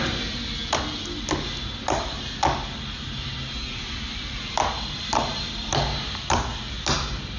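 Fingertips poking into glitter slime, each poke a short sharp click. There are ten, in two runs of five about half a second apart, with a pause of about two seconds between the runs.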